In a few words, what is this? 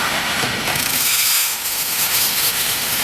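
rice pouring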